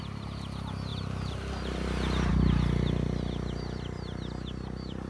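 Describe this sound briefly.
Two vehicles pass.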